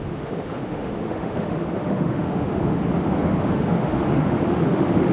Sound of the waves, Rolling stones
Zoom H2n MS +XY
Daren Township, 台26線, 23 March 2018